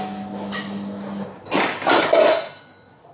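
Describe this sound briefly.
Metal pots and pans clanking and knocking together as they are handled, wiped with a towel and set down.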